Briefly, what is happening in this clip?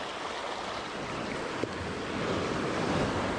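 Small surf breaking and washing up a sand beach.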